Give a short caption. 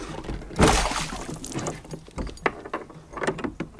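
Fishing gear being handled in a kayak: rattling, clicking and knocking, with about five short, louder swishing bursts, while a hooked northern pike is brought to the side by hand.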